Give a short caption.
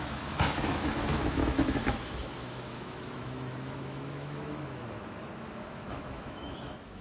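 Car engines running as cars drive off.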